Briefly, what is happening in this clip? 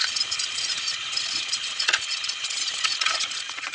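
A run of workshop sounds.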